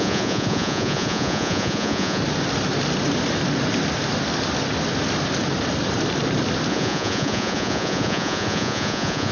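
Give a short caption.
Thunderstorm.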